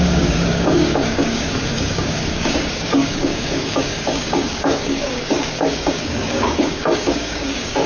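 Coarsely crushed ginger and garlic sizzling in hot oil in a frying pan, with a wooden spatula scraping and tapping against the pan as it is stirred, about two strokes a second.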